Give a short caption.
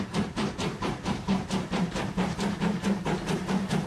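Steam train noise with a steady hiss that fades slowly.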